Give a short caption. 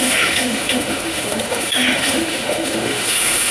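Brinjal slices sizzling as they shallow-fry on an iron tawa, with a metal spatula clinking and scraping on the pan as the slices are turned.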